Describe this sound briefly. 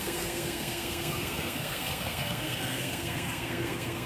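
PAT 10 seed-cleaning machine running steadily as field peas pass through its hopper and sieves: an even mechanical hum with a constant tone over a rushing noise.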